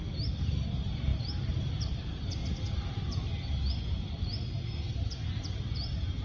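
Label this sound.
bird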